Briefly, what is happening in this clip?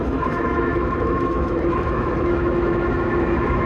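Three-rail O-gauge model train running on the track: a steady running noise with several held tones underneath.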